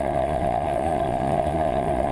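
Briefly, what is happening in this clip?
Steady wind and road rumble from a moving bicycle, picked up by a bike-mounted GoPro Hero 2, with a constant hum running underneath.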